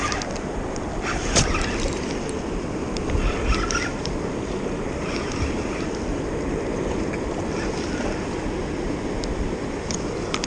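River water running steadily, with wind on the microphone and a few small knocks and clicks of handled fishing gear.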